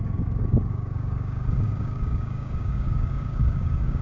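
A motorcycle engine running steadily on the move, a dense low rumble with a faint whine that rises slowly in pitch.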